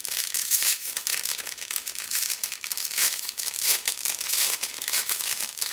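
Foil wrapper of a 2021 Topps Series 1 baseball card pack crinkling and crackling as it is torn and peeled open by hand. The sound stops suddenly about five and a half seconds in, leaving dead silence.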